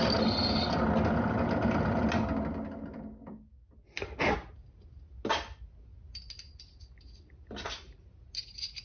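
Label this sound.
drill press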